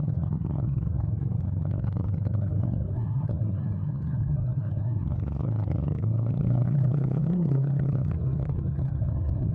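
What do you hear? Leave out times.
Yamaha MT-07's 689 cc parallel-twin engine running at low revs in slow traffic.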